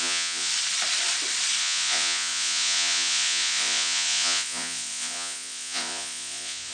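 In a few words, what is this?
stir-frying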